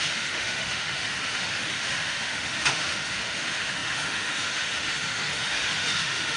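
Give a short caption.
Wire spool winding machine running, winding galvanized wire onto small spools with a steady mechanical clatter and hiss.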